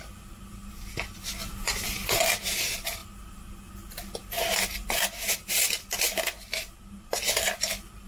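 Kitchen handling noises: a series of short scrapes and rustles, a second or so apart, with a few sharp clicks in between.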